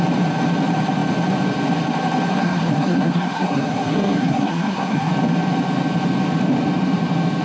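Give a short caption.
Warco mini lathe running steadily, its motor and spindle gearing giving a constant hum with a high whine.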